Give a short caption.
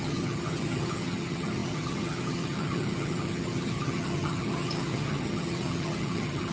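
Reef aquarium's water circulation: water running and trickling steadily, with a steady electrical hum from the pumps.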